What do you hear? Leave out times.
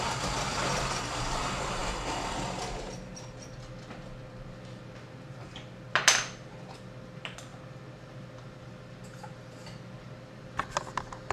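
Orphan Espresso Pharos hand grinder's conical burrs crunching coffee beans as the handle is cranked steadily.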